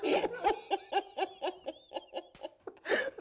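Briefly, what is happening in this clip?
Men laughing hard in rapid, repeated ha-ha pulses.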